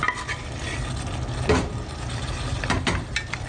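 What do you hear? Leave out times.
Cooked mutton pieces sizzling in hot oil in a stainless steel pot, stirred with a wooden spatula that clicks and knocks against the pot.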